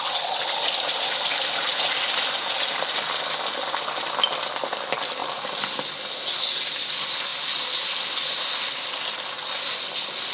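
Beaten eggs hitting a smoking-hot, oiled wok and sizzling. The sizzle starts suddenly as the eggs go in and then runs steadily.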